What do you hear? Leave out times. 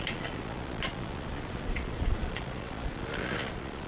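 Homemade wooden quick-release plate being test-fitted into a tripod head's quick-release clamp, making faint light clicks and taps.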